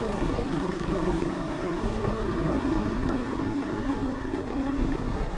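Sport motorcycle's engine running as the bike is ridden slowly along a street, a steady drone whose note holds level for a few seconds in the middle.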